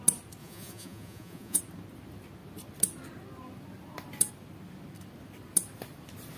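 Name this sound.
relay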